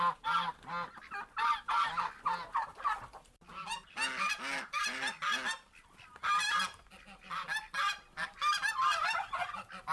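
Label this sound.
goose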